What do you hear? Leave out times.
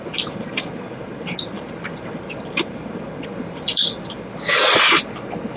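Close-up eating sounds: soft chewing of chicken pasta with small wet mouth clicks and chopstick ticks.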